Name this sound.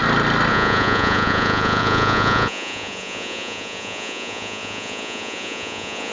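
snowblower engine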